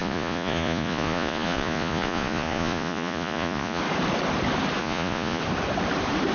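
Steady wash of small lake waves lapping against the bank, mixed with wind.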